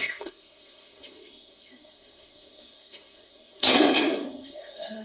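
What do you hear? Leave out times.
Metal lid clanking against a cooking pot as it is covered.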